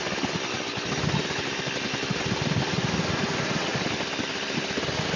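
Chainsaw engine running steadily, mostly at idle, with a brief louder rise near the end.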